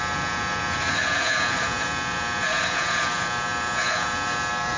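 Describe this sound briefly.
Corded electric hair clippers running with a steady buzz.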